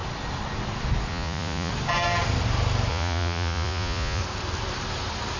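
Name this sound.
car horn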